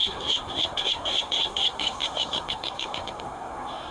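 Virginia rail calling: a long run of sharp notes that speeds up and fades, stopping about three and a half seconds in.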